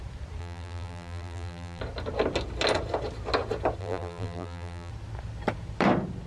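Short clicks and taps of a hood-lift ball-stud bracket and its bolt being handled and fitted against a steel hood's underside: a cluster of them from about one and a half seconds in, then one louder knock near the end, over a low steady rumble.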